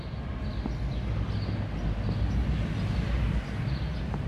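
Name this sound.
footsteps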